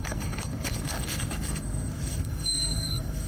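Small handling clicks as a test strip is fitted into a Keto-Mojo blood glucose and ketone meter, then one short high beep from the meter about two and a half seconds in as it takes the strip. A low steady rumble runs underneath.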